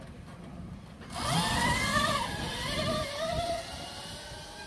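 Electric dirt bike launching away hard: a sudden whine that bends up and down comes in with a rush of noise about a second in, and eases off near the end as the bike draws away.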